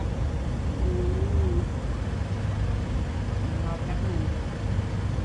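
A vehicle engine idling steadily, a low continuous hum beneath short spoken phrases.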